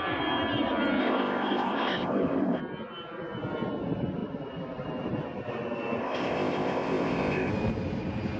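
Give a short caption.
Twin-engine jet airliners climbing out overhead after takeoff.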